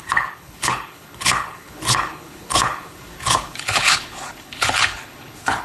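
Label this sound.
knife chopping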